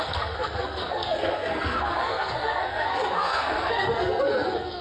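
A crowd laughing and chattering, with a man laughing into a microphone.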